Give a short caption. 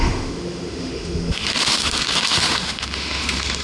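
Clear plastic zip-top bag crinkling as it is opened and handled.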